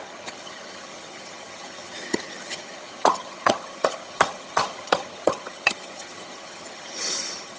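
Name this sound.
chopping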